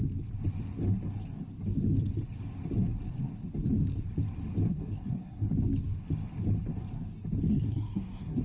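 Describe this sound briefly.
A sculling quad under way.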